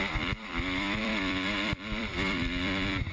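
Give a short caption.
Motocross bike engine revving hard under racing throttle.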